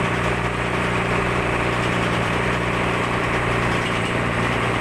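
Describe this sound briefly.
Fishing boat's open inboard engine running steadily at low revs close by on deck, an even, unchanging drone.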